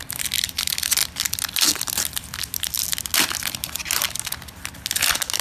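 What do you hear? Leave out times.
Foil wrapper of a Pokémon trading card booster pack being torn open and crinkled.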